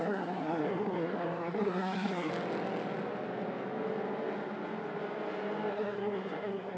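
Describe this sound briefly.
A field of mini stock race cars running at speed on a dirt oval, several engines overlapping and rising and falling in pitch as the cars come through the turns and pass, with swells as the pack draws nearer.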